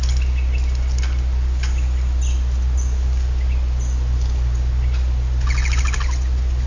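Pileated woodpecker pecking at a wire suet cage, heard as scattered taps, with a quick run of rapid taps about five and a half seconds in. Small birds chirp briefly, and a steady low hum runs underneath.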